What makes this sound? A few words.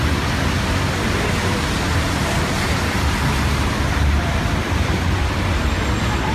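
traffic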